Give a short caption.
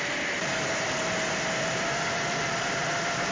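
Butane and compressed-air flame burning in a quartz-tube combustion chamber fed by a brass swirl injector.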